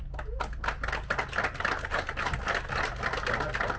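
Crowd of guests applauding, the claps starting a moment in and building within a second to dense, steady clapping.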